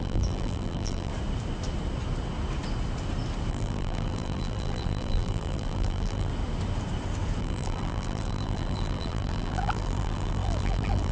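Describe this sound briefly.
Wild turkeys feeding on birdseed on pavement, calling now and then, with light clicks of pecking.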